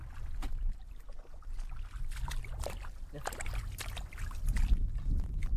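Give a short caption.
Wind buffeting the microphone, with irregular splashing of hands and legs in shallow muddy water as it is groped through by hand.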